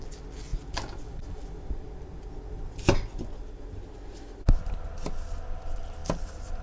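Cleaver chopping green onions on a wooden chopping block. A few scattered knocks come first, then from about the middle a run of chops at roughly two a second.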